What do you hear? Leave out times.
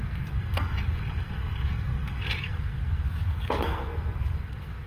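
Slide projector's casing being handled and its cover lifted off.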